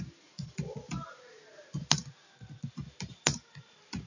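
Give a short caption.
Typing on a computer keyboard: a quick, irregular run of key presses, with a few louder, sharper clicks standing out.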